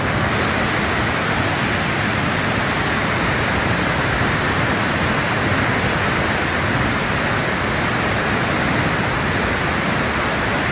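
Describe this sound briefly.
Glacier-burst flash flood of muddy water and debris rushing down a river channel: a loud, steady, unbroken rush.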